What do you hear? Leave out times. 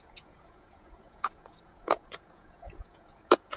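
Eating sounds.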